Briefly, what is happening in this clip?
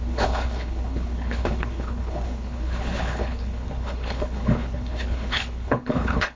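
Scattered light clicks and clatter of soil mix and containers being handled in a plastic barrel, over a steady low rumble.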